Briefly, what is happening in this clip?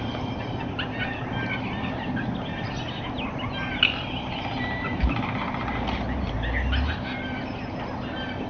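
Birds chirping and calling continuously in short repeated notes.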